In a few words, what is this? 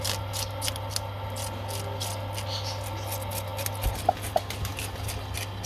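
fish scaler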